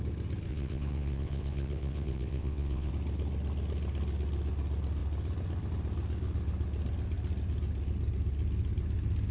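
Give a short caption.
The 1943 Beech D17S Staggerwing's nine-cylinder Pratt & Whitney R-985 radial engine runs steadily at low taxiing power, a low rumble that holds an even level throughout.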